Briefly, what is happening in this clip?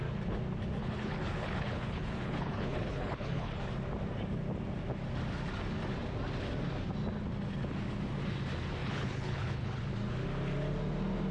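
Polaris RZR side-by-side engine running steadily while driving a dirt and gravel trail, its pitch dipping and climbing a little with the throttle.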